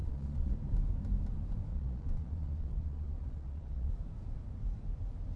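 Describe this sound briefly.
Car running through city streets, heard from inside the cabin.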